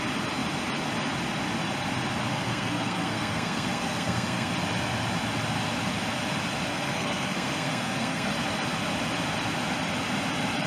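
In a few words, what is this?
spillway water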